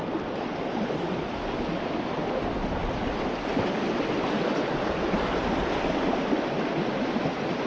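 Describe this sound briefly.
A fast mountain river rushing over rocks and through white-water riffles.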